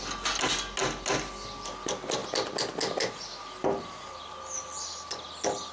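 A hammer knocking on timber: about a dozen sharp, irregular taps, a few louder blows among them.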